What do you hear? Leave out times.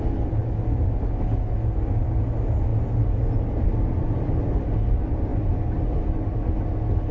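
JR Kyushu 415 series electric multiple unit running at steady speed, heard from on board: a steady traction-motor hum over the rumble of wheels on rail.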